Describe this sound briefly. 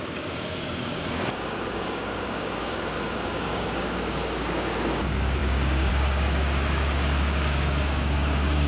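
Road traffic and vehicle engine noise.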